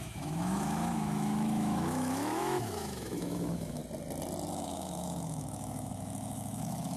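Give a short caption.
Formula Offroad buggy's engine running at a steady pitch.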